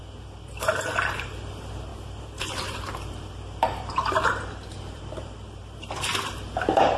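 Water poured in several short splashing bursts into a plastic basin and into a drinking glass as it is refilled. A few sharp knocks near the end, the loudest sounds, come from the glass being handled.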